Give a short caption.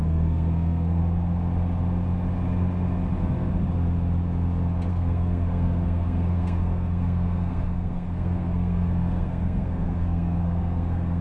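Opel Kadett GT/E's four-cylinder engine heard from inside the cabin, held at a steady low speed through a 30 km/h zone so the engine note stays almost constant.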